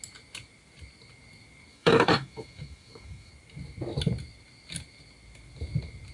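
Metal clicks and clatter from a chainsaw bar and chain being shifted by hand on an angle-grinder chainsaw adapter, loosened so the bar can slide for chain tensioning. A short, louder clatter comes about two seconds in, with lighter clinks after it.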